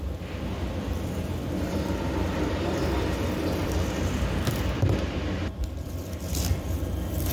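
Masking tape being peeled off an acrylic-painted canvas: a steady tearing noise, with a sharp snap about four and a half seconds in and a few lighter ticks near the end.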